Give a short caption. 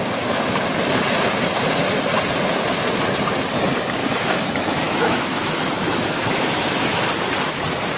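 Steady rushing, surf-like noise of wind on the microphone mixed with the churning mud pool of Yellowstone's Mud Volcano.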